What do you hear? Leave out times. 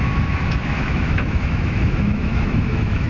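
Ford 7.3-litre naturally aspirated V8 of a Super Duty pickup running, heard as a steady low rumble under a loud rushing noise of wind on the microphone.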